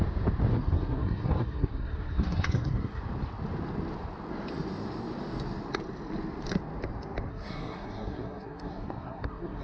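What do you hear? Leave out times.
Wind buffeting the action camera's microphone while cycling, with the rumble of the mountain bike's tyres on pavement rising and falling.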